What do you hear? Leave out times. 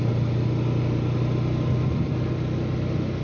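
Yamaha Xeon scooter's single-cylinder four-stroke engine running steadily at low riding speed, heard from the rider's seat.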